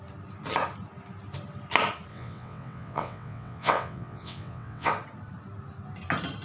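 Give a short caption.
A kitchen knife slicing an onion on a wooden cutting board.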